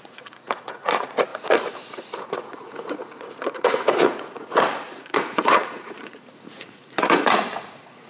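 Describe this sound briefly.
Plastic packaging and blow-molded plastic socket trays being handled and pulled apart: irregular clicks, crinkles and clacks of hard plastic, with several louder knocks as pieces are set down.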